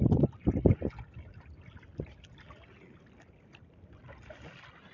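Shallow seawater sloshing and lapping close to the microphone as someone wades, with a few loud low bursts in the first second, then soft trickling and lapping with small clicks.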